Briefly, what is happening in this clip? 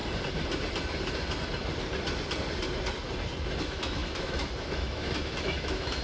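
Freight train wagons (boxcars and covered hoppers) rolling past close by: a steady rumble of wheels on rail with a continuous clickety-clack of wheels passing over rail joints.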